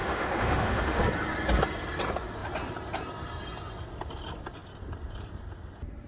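Land Rover Defender towing an off-road caravan across loose sand: engine and tyres churning the sand, with scattered knocks and rattles. Loudest a second or two in as it passes close, then fading as it drives away.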